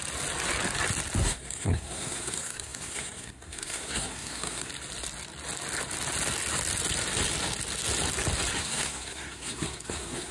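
Clear plastic bag and foam wrap crinkling and rustling as hands move through the packaging inside a cardboard shipping box, louder in the second half. There are a couple of low thumps about one and a half seconds in.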